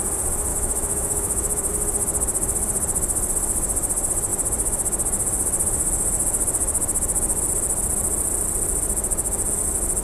Sunny autumn evening on a mountain meadow in West Tatras. Sound of crickets, few bees from nearby small beehive, few birds, wind in coniferous forest, distant creek.